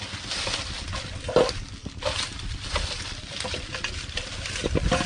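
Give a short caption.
Hands rummaging through dry leaves and sticks and into shallow paddy water: rustling and crackling with small sloshes of water and a few sharp snaps, over wind rumbling on the microphone.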